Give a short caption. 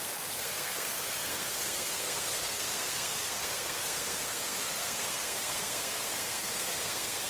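Steam blowing off from a gasification boiler through a handheld half-inch valve and pipe at about 120 psi: a loud, steady hiss. The boiler holds its pressure while venting.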